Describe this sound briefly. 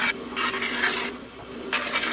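Bandsaw cutting the outline of a laminated wooden kayak paddle blade.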